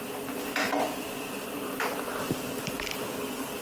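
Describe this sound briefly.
A dozen or so short, sharp plastic clicks, some in quick pairs, as the monitor's rear OSD buttons and joystick are pressed, over a steady low hum.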